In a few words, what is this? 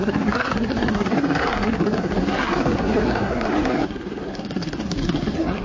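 skateboard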